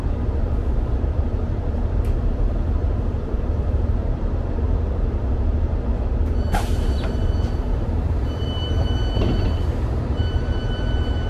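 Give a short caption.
Steady low rumble of a diesel train's underfloor engine, heard from inside the carriage as it draws up and stands at the platform.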